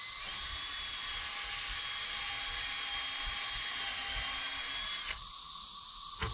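Power drill spinning up and driving a screw into a wooden rafter, running steadily for about five seconds and stopping abruptly. A few sharp knocks follow near the end.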